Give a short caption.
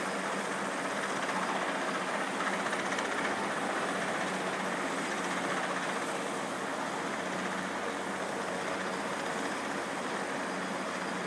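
Helicopter hovering low over a rooftop while setting an air-conditioning unit in place: a loud, steady drone of rotor and engine with a steady low hum underneath, unchanging throughout.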